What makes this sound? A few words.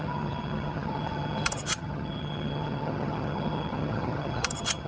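camera shutter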